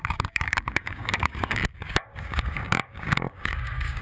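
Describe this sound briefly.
Off-road buggy's engine running with a steady low rumble.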